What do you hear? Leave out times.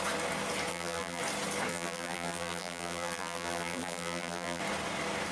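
A hand squishing and mixing raw chicken pieces with garlic paste in a steel pan: faint wet squelching with a few light clicks, over a steady low background hum.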